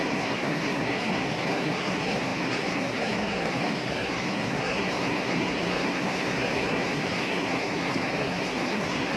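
Steady rain falling on a flat concrete rooftop with standing water: an even, unbroken hiss of drops.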